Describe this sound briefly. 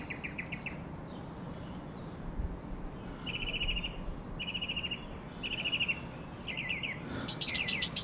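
A bird chirping in short, repeated trills, each a quick run of high notes.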